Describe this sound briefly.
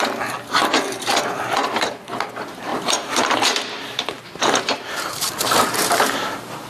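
Gathering chain with brush blocks and crop lugs being worked onto a John Deere corn-head row unit: irregular clattering of chain links, with many sharp clicks and knocks as the blocks hit the frame and the links drop over the sprockets.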